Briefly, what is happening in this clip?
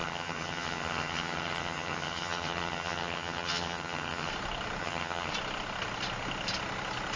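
Tractor engine running steadily at an even pitch.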